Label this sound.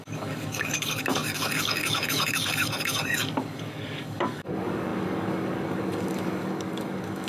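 frying pan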